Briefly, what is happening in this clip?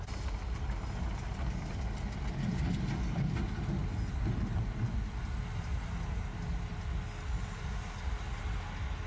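Heavy diesel earthmoving machinery running, a dump truck and a Komatsu crawler bulldozer working dirt: a steady, loud engine rumble.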